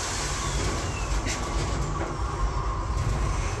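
Kone passenger lift car travelling between floors, heard from inside the car: a steady low rumble and hum from the ride.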